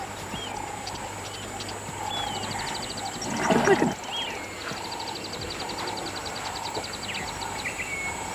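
Wild savanna ambience: birds chirping and trilling, with one louder, short animal call about three and a half seconds in.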